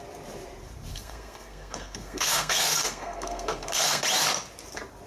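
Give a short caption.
Bench metalwork on a small plasma-cut steel plate.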